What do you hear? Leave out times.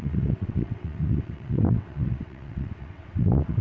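Low, irregular rumbling and buffeting noise on the microphone, coming and going in gusts.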